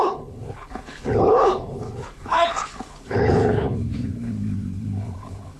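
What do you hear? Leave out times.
Rustling and wind noise from a camera on a dog's harness as the dog moves.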